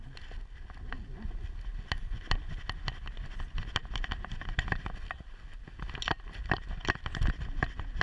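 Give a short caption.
Close-up handling noise from a GoPro strapped to a Staffordshire bull terrier's back as the dog moves about: irregular knocks, clicks and scraping of the camera mount over a steady low rumble.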